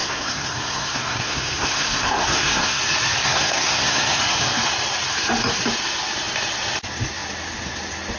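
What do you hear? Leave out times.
Food sizzling in oil in a pan.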